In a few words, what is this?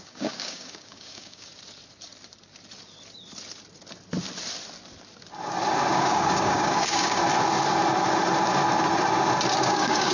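garden shredder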